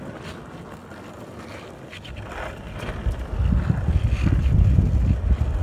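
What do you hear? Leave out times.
Longboard wheels rolling on rough asphalt under a rider, with wind buffeting the microphone.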